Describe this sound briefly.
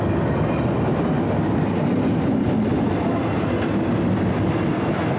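Double-stack intermodal container well cars rolling steadily past close by: the continuous loud noise of steel wheels on rail, with a steady low hum and faint wavering high-pitched tones over it.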